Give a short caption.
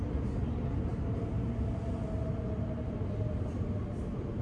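Class 345 Elizabeth line train heard from inside the carriage, running through a tunnel.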